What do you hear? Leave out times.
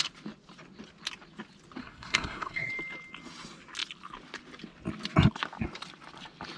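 Scattered clicks, crunches and rustles of people eating: spoons tapping plastic tubs and foam boxes, plastic bags handled, and grilled fish torn and chewed.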